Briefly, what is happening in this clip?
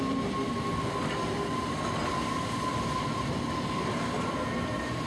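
Electric tramcars running on rails.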